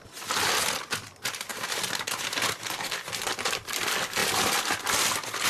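Padded shipping mailers crinkling and rustling in irregular bursts as they are handled and opened.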